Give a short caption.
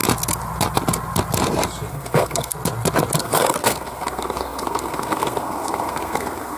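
Handling noise from a camera hoisted on a tripod lashed to a stick.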